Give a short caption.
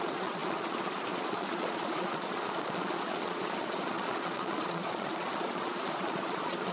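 Mountain stream running over boulders in small cascades: a steady, even rush and splash of water.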